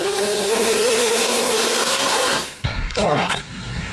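Small quadcopter drone's propellers whining in a wavering multi-tone hum. After about two and a half seconds the motors spin down with a quick falling pitch and stop.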